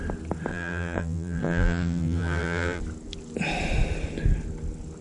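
A man breathing hard and fast, a quick rhythmic hiss a little under once a second, with a few light clicks of handling early on and a louder rustle partway through.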